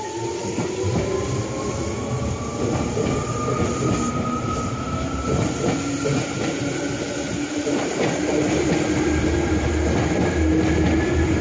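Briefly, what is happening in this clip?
Tokyu 8500 series electric train pulling out of a station and accelerating past.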